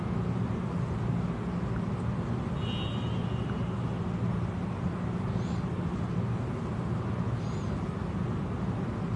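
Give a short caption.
Steady low hum and rumble of room background noise.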